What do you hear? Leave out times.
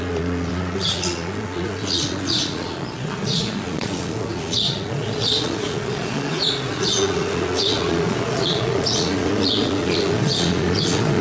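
Small birds chirping in short, high calls, scattered irregularly, over a steady low hum.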